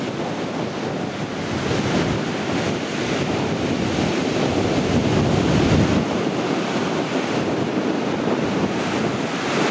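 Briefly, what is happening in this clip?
Storm surf on the Baltic Sea: waves break and wash up the sand in a continuous rush, with wind buffeting the microphone.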